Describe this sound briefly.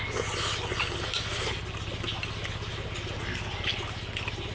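Two people eating rice and meat from bowls: chewing and slurping, with chopsticks clicking against the bowls, over a steady low hum.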